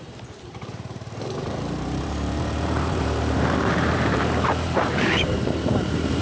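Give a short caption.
Honda Activa 4G scooter's small single-cylinder engine running while riding at about 40 km/h, with road and wind noise on the handlebar-mounted phone microphone.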